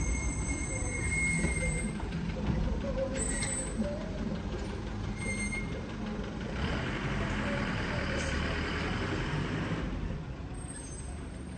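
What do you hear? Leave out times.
City street traffic: a steady rumble of vehicles on the road beside a pavement.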